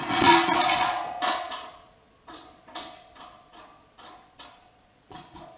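Hands-on workshop noise while a feed line is fitted to the dyno pump: a loud scrape and clatter with a metallic ring in the first two seconds, then light clicks about three a second.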